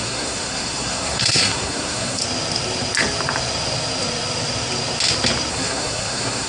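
Wooden spatula stirring a stew in an enamelled pot, knocking sharply against the pot three times, the loudest about one and a half seconds in, over a steady low background.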